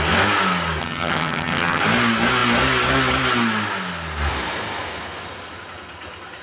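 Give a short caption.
Hero Honda CBZ single-cylinder four-stroke engine, freshly rebuilt with new valves and a new piston and barrel kit, running.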